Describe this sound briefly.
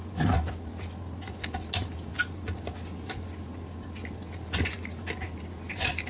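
Irregular metallic clicks, taps and clinks of hand tools and small parts being handled while an air compressor's crankcase is taken apart, with a few louder knocks in clusters, over a steady low hum.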